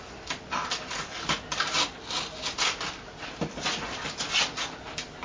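Fingernails scratching at and peeling packing tape on a cardboard shipping box that is stuck fast: irregular crackles and scrapes.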